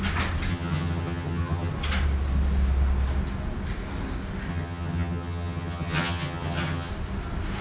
Flushing, Queens, NY, USA - Queens Library Quiet Room 2
Inside The Queens Library (main branch) "Quiet Room" designated for studying and reading.